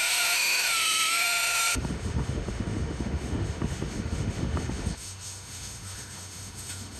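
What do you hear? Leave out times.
Cordless power tool spinning a blue foam polishing pad with buffing compound against an aluminium truck wheel: a steady motor whine whose pitch wavers up and down as the pad is worked over the rim.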